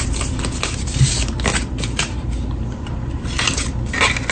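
Paper cash bills being handled: faint, irregular crisp rustles and light taps.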